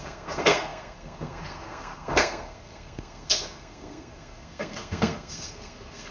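Kitchen clatter from things being handled at the counter: about half a dozen sharp knocks and clunks at uneven gaps, with faint rustling between them.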